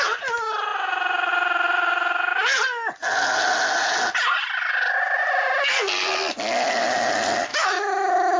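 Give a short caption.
A Pomeranian dog crying in a run of long, high, wavering whines that bend up and down in pitch, with a few shorter yelps between them.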